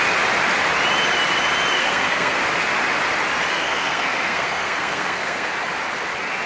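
A crowd applauding, the clapping fading out gradually.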